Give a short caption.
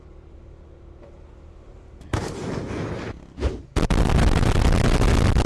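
Motor scooter engine running while riding, its pitch rising several times as it accelerates, with road and wind noise.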